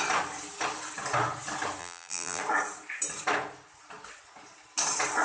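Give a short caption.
Metal spatula scraping and stirring against a metal kadai (wok) as chopped tomatoes are worked into a frying spice paste. The strokes are repeated.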